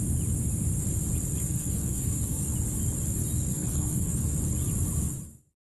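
Rice-field ambience: a steady high insect trill over a low rumble, with a few faint bird chirps. It cuts off about five seconds in.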